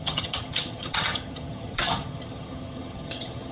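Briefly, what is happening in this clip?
Computer keyboard keystrokes.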